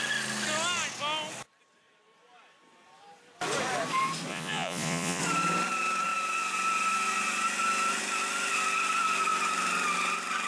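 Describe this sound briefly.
A car doing a burnout: the engine revs hard, rising and falling, while the spinning rear tyres squeal against the pavement in a long steady screech. The sound comes in three takes, broken by two short gaps.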